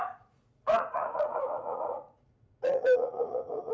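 A man imitating a dog yapping with his voice: three rapid strings of yaps, each about one and a half seconds long, each a little lower in pitch than the one before.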